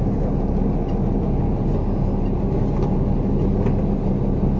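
Fishing boat's engine running steadily, a low even hum, with a few faint light ticks over it.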